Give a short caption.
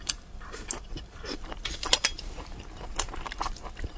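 Close-miked eating sounds: a person biting and chewing braised food and fried rice, with irregular sharp mouth clicks throughout.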